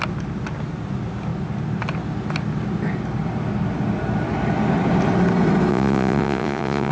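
Road traffic passing close by: an SUV and then a pickup truck driving across a grade crossing. The tyre and engine noise builds from about halfway through over a steady low rumble.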